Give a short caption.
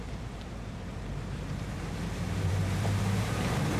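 Pickup trucks driving through deep floodwater on a road, their engines running and tyres throwing up spray.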